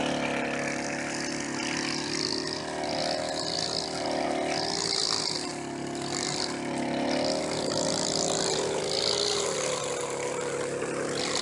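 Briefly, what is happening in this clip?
String trimmer's engine running while cutting grass.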